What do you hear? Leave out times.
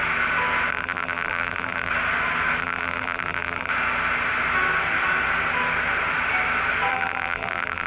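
Steady hiss with a faint low hum underneath and a few faint, brief tones, with no distinct events.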